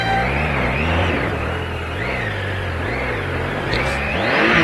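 Triumph Tiger 800XC's three-cylinder engine running at low speed through water, its pitch rising and falling about once a second as the throttle is worked. There is a sharp knock about four seconds in, followed by a brief rush of hissing noise.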